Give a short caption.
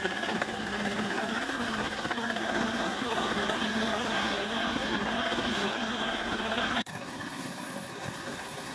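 Mi-8-family helicopter running on the ground with its rotors turning: a loud, steady mix of turbine whine, rotor noise and a low hum.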